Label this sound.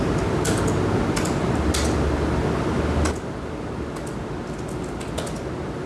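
keyboard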